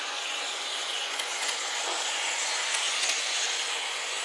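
N-gauge model trains running on the layout's track: a steady rolling hiss of small wheels and motors on the rails, swelling a little in the middle, with a few faint clicks.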